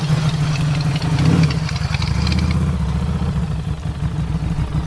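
Harley-Davidson Street 500's liquid-cooled V-twin running steadily at low revs as the motorcycle rolls slowly, with a brief swell about one and a half seconds in.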